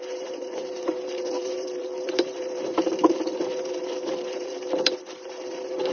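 Gloved hands working damp bath bomb powder in a stainless steel bowl: soft rustling and squishing with a few light clicks as the hands or gloves touch the bowl, the sharpest about four and a half seconds in. A faint steady hum sits underneath.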